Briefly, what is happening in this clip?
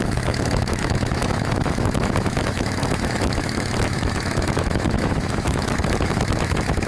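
2005 Harley-Davidson Softail Standard's V-twin running steadily at cruising speed, heard from a vehicle pacing alongside, mixed with heavy wind and road noise.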